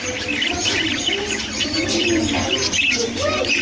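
A flock of budgerigars chattering together: a dense, continuous stream of short chirps and warbles.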